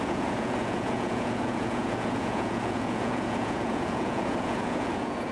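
Diesel locomotive idling at the head of a stationary train, a steady engine drone with a low hum.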